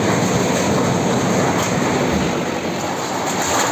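A backhoe loader's diesel engine running under load while its arm pushes down and crumples corrugated metal sheeting, with a continuous rumbling clatter and scraping of metal.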